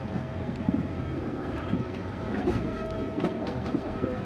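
Airliner cabin during deplaning: a steady hum of cabin air with a thin constant high tone, under the shuffle and rustle of passengers moving down the aisle with bags, with scattered light knocks and clicks.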